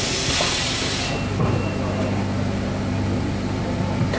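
Embossing heat press hissing, the hiss cutting off suddenly about a second in, then a single clunk as the press opens, over a steady low machine hum.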